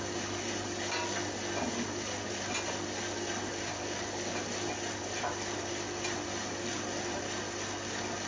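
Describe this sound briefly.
Miele W487 front-loading washing machine running in its final spin stage with a single pair of jeans: a steady low motor hum with water running through. Four or five short sharp clicks are scattered through it.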